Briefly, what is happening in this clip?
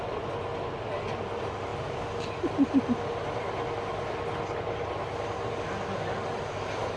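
Bench drill press running steadily as the bit is fed into a workpiece under hand pressure.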